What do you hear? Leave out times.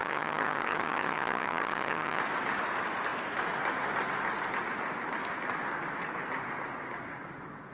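A seated audience applauding steadily.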